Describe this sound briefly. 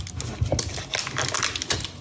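Irregular clicks and crinkles of a thin plastic deli-cup lid being pressed down by hand, with its shipping tape being handled.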